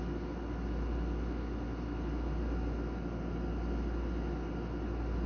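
Steady low hum with a faint even hiss and no distinct events, like a running appliance or ventilation.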